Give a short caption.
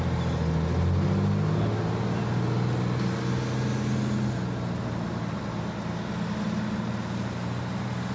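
Mack Cruiseliner cab-over semi tractor's diesel engine running as the truck rolls slowly up and past.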